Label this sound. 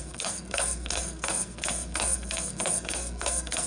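servo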